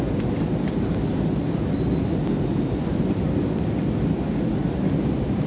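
Steady cabin noise of a jet airliner in flight, heard from a window seat inside the cabin: an even, unbroken low rumble of engines and airflow.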